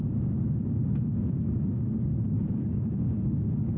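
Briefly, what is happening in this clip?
Inside the cabin of an Airbus A330-300 in its climb after takeoff: a steady, unchanging low rushing noise of its Rolls-Royce Trent 700 engines and the airflow over the fuselage.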